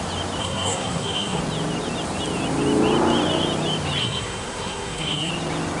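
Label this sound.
quail chicks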